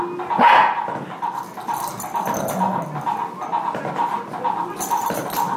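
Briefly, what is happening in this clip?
Bullmastiff puppy and shih tzu play-fighting.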